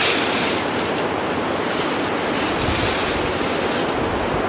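Steady outdoor rushing noise of wind, with a few brief louder swells of hissy rustling as dry grass is handled.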